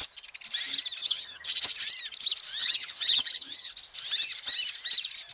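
Sunbird lure recording of kolibri ninja and crimson sunbird calls: rapid, high-pitched chirps, many overlapping, coming in bursts with brief dips about every second.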